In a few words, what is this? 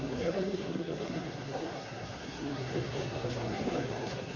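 crowd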